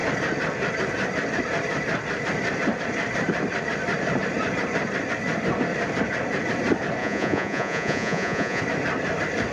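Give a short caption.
Steam locomotive running, with a fast, even beat and a steady hiss that keep up without a break.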